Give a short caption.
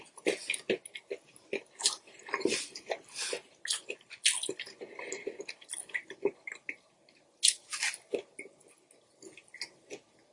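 Close-miked eating sounds: irregular chewing and crunching of Chinese takeout food (fried chicken pieces, broccoli, noodles), with clicks of wooden chopsticks on the wooden board.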